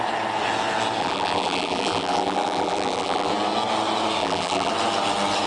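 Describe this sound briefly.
Several Grand Prix racing motorcycles running hard around the circuit: their engines form a loud, continuous, overlapping note that rises and falls as the bikes accelerate, shift and brake.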